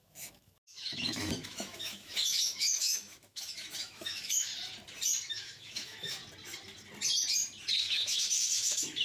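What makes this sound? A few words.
birds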